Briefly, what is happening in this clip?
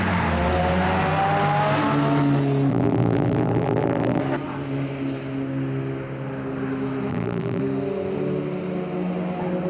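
Mazda FD3S RX-7's rotary engine at racing speed on track, its note climbing through the revs and dropping at gear changes.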